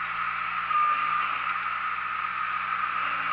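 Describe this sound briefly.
Bobcat skid-steer loader's diesel engine and hydraulics running steadily, heard from the operator's seat as the bucket moves dirt.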